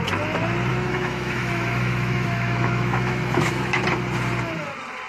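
JCB 3DX backhoe loader's diesel engine running up under hydraulic load as the backhoe digs into wet mud, then easing off about four and a half seconds in. A few sharp knocks, typical of the bucket striking and scraping through the clay, sound over it.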